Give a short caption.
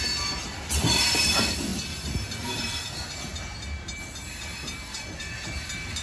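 Northwestern Pacific freight train of covered hopper cars rolling past, its wheels rumbling with brief high-pitched squeals.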